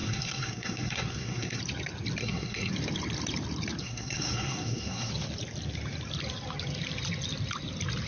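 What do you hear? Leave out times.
Shallow water in a flooded rice paddy trickling and lapping, with many small drips and ticks.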